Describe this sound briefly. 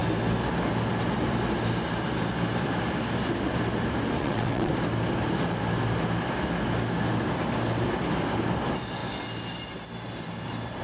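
Class 37 diesel locomotive's English Electric V12 engine running under power, a steady deep drone, with high-pitched wheel squeal coming and going.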